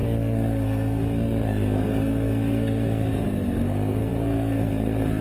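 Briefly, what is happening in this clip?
Can-Am Outlander 1000 XT's V-twin engine pulling the tracked ATV through deep snow, its pitch dipping and climbing again and again with the throttle.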